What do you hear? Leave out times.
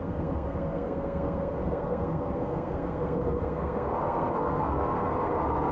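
Izukyu 8000 series electric train running: a steady rumble of wheels on rail and the running gear, with a faint steady tone from the motors.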